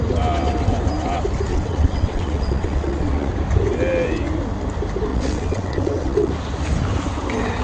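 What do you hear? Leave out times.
Feral pigeons cooing: low, rising-and-falling calls repeating throughout.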